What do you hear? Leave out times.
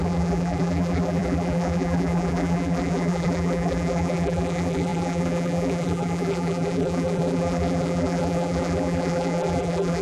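EMD 16-567B V16 two-stroke diesel engine of Western Pacific F7 locomotive #917D running steadily, a dense low rhythmic diesel beat with no change in speed.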